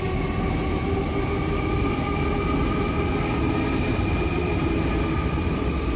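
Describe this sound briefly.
Nankai 8300 series electric train pulling out and accelerating. Its traction inverter whines in several tones that rise slowly in pitch, over steady wheel-and-rail rumble.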